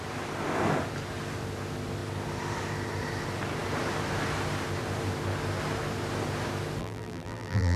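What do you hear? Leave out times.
A man snoring in his sleep.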